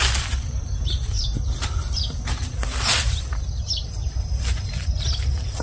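Gloved hands and a small hand hoe scraping and brushing through loose, finely tilled soil while digging sweet potatoes, in short faint scrapes and rustles. Faint high chirps come about once a second.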